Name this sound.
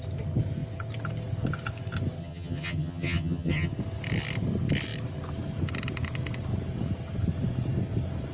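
ratchet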